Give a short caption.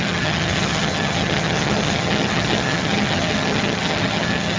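Diesel engine of a 45-tonne CAT long-reach excavator running steadily as it digs with its bucket, with a higher whine that comes and goes over the engine drone.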